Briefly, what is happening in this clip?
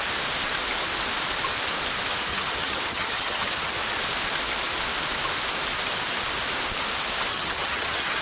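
Steady rainfall.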